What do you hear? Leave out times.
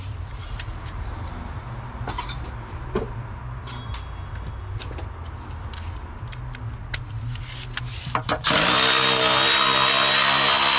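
Scattered clicks and knocks of hand tools working on metal under the bonnet.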